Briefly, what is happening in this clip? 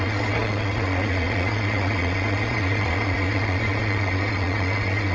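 Cockpit sound of a CAP 10B's four-cylinder Lycoming piston engine and propeller running while the plane rolls on the ground.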